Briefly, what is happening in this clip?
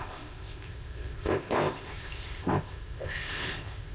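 Scattered knocks and clunks of objects being handled and set down.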